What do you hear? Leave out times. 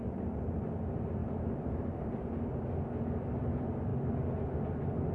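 Bus engine and road noise heard inside the cabin while driving, a steady low drone whose engine note shifts up and down.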